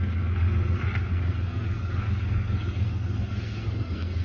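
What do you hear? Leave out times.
Diesel locomotives at the head of a BNSF freight train passing close by, their engines running with a deep, steady drone.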